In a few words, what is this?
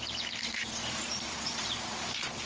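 outdoor ambience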